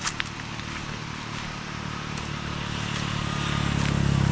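An engine running steadily, growing louder toward the end, with a few light clicks and clatters over it.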